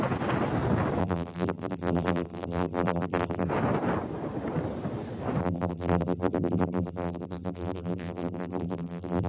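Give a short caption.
Wind rushing over the microphone of a moving motorcycle, rising and falling, with the motorcycle's engine and road noise beneath.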